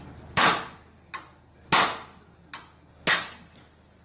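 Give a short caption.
Steel hammer blows, metal on metal, on the pivot pin of a grapple bucket's hydraulic cylinder.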